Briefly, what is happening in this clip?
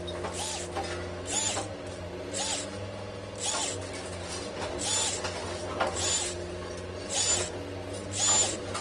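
Laptops being taken apart by hand: irregular clicks, snaps and rattles of plastic and metal parts, over a steady hum.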